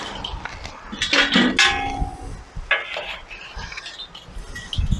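Glowing charcoal briquettes dropped one at a time from a metal chimney starter onto a perforated steel charcoal grate: several separate clinks and knocks with brief metallic ringing, the loudest about one and a half seconds in.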